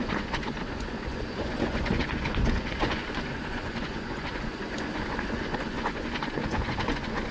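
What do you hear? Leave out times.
Mountain bike riding over a rough trail.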